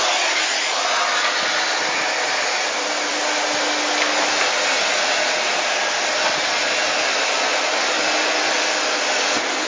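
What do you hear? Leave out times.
A 1988–89 Miele Silverstar S280i 1200 W canister vacuum cleaner running while its floor nozzle is pushed back and forth over a woven rug. There is a steady motor whine over a rushing airflow hiss.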